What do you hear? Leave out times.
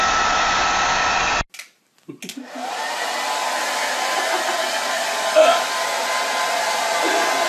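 Handheld hair dryer running steadily with a faint high whine in its rush of air.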